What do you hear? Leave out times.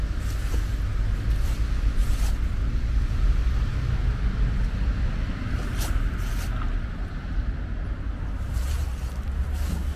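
Outdoor ambience: a steady, fluctuating low rumble with a hiss, broken by several short clicks.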